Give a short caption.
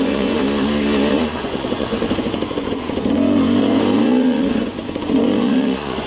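KTM 300 two-stroke dirt bike engine under way on rough single track, its pitch rising and falling several times as the throttle is opened and closed.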